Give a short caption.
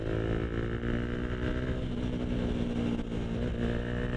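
Motorcycle engine and exhaust heard from the rider's seat while riding, loud, with the revs rising and falling with the throttle and a deeper drop and climb back late on.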